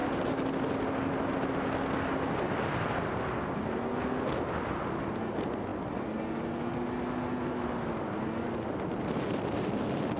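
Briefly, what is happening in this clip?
Snowmobile travelling at speed: wind rushing over the microphone with the engine's drone underneath.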